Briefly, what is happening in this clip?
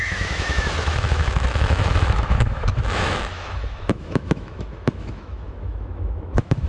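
Fireworks.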